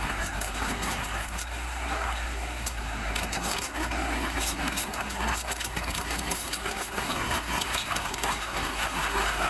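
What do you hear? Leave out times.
Small crawler bulldozer's diesel engine running steadily as it pushes soil, with a wavering higher-pitched whine over the deep engine note.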